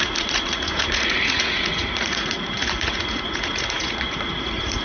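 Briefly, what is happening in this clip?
Foil-lined plastic Pocky packet being handled and pulled open, an irregular scatter of crinkles and sharp crackles.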